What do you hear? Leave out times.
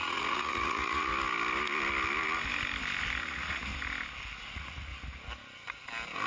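Yamaha YZ450F motocross bike's single-cylinder four-stroke engine racing on a dirt track, revving up hard in long pulls and backing off for corners, heard up close from a bike-mounted camera with a low rumble of wind on the microphone.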